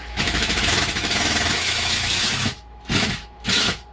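Cordless screw driver running a screw up into an overhead wooden furring strip, a steady rattling run of about two seconds, then three short trigger bursts as the screw is seated.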